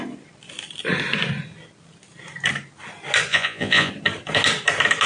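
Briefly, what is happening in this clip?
Allen key fitting into a furniture screw on a wardrobe panel.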